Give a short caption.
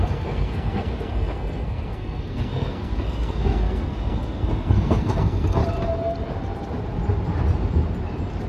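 Hiroshima streetcars running along street track amid road traffic, with a steady rumble and sharp wheel clacks over rail joints and crossings.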